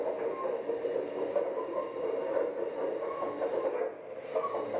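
1/14-scale Kabolite K970-200 RC hydraulic excavator running as its upper structure swings round: a steady mechanical grinding hum that dips briefly about four seconds in.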